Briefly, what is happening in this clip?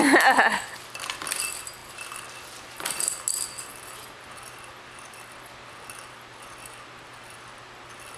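Kittens clattering about on a plastic rocking cat toy.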